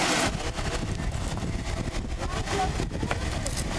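A Fiat sedan rolling slowly over a rough dirt track with its engine running: a steady low sound, with a hiss that cuts off about half a second in.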